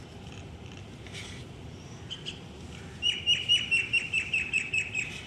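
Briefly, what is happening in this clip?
A bird singing.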